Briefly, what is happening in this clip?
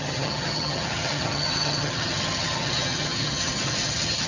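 Freight train of boxcars passing at speed: steady wheel-and-rail noise with thin high squealing tones from the wheels.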